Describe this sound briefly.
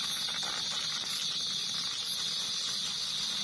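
Crickets and other night insects trilling in a steady high-pitched drone, with a higher chirp pulsing over it, and small cracks from a wood campfire.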